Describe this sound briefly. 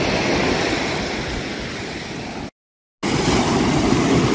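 Ocean surf breaking and washing up a sandy beach, with wind buffeting the microphone.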